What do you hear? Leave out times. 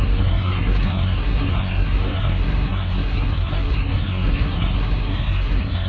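Sand-pumping dredger at work: the engine driving the sand pump runs with a steady low drone under a continuous rush of sand-and-water slurry pouring from the discharge pipe.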